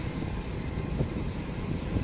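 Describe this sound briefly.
Steady low rumble of a motor vehicle moving along a street.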